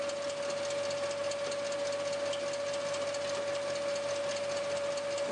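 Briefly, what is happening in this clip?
Mobile wood pellet plant running: the electric-motor-driven pellet mill and its conveyor run at a constant speed, giving a steady mechanical whine over a continuous hiss and fine rattling that does not change.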